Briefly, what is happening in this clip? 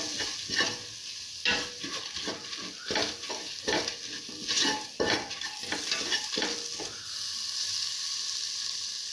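A spoon scraping and knocking against a metal pan as a spiced mixture is stirred, with oil sizzling steadily underneath.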